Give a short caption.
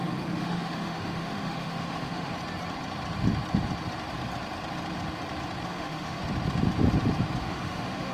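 Electric home sewing machine running steadily, stitching an edging stitch along a strip of fabric.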